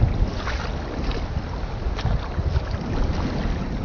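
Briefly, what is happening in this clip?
Wind gusting on the microphone over choppy sea water, with scattered short splashes.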